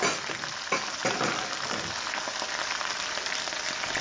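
Sliced onion, carrot and green bell pepper sizzling in hot peanut oil in a large pan, a steady hiss. A few sharp knocks come in the first second and a half.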